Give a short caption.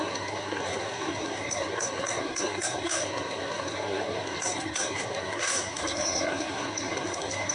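Milling machine spindle running steadily with a coaxial indicator in it, and sharp taps of a mallet on the workpiece as it is knocked into centre on the rotary table.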